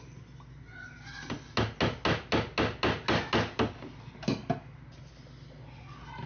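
Food processor chopping blade tapped against the rim of the plastic bowl to knock off ricotta filling: a quick run of about eight knocks at about four a second, then two more a moment later.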